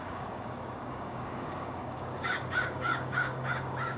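A bird calling in a quick run of short, harsh calls, about three a second, starting about two and a half seconds in.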